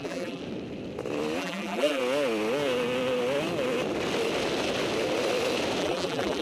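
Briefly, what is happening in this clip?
Dirt bike engine heard onboard, revving up and down with the throttle as it rides.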